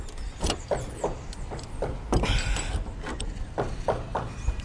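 A string of irregular knocks and clicks, about two or three a second, from tools and fittings being handled on a corrugated fibre-cement roof. The strongest knock comes about halfway through.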